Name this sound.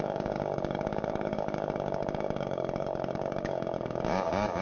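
chainsaw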